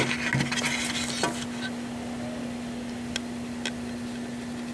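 Small paint bottles and a sponge being handled on a tabletop: a sharp click right at the start, two more taps within the first second and a half, then a couple of faint ticks. A steady low hum runs underneath.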